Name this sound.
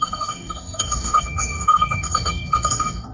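cowbell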